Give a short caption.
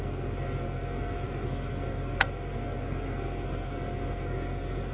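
Steady low mechanical hum of a running machine, with a faint steady whine above it, and a few light clicks and taps here and there.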